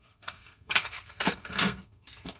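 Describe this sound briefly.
Scattered metal clicks, clinks and scrapes from a screwdriver and gloved hands taking apart a cast-aluminum security floodlight fixture.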